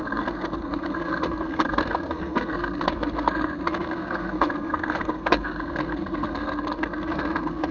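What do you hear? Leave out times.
A vehicle's engine running steadily while travelling along a road, a constant hum with frequent small knocks and rattles.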